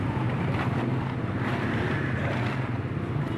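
A steady, loud low rumble with hiss, like a motor running, with a short sharp click about half a second in and another near the end.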